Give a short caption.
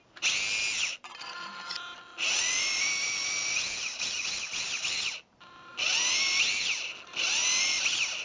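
Small battery-powered electric motor of a homemade toy car running with a high-pitched whine, switched on and off in short bursts, its pitch rising and falling.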